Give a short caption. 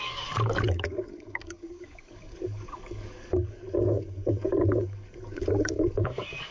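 River water sloshing and splashing in irregular surges, with a few small clicks and splashes.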